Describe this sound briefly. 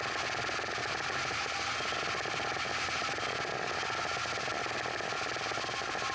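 Evinrude outboard motor running steadily at speed under load while towing a kneeboarder, mixed with rushing water from the wake.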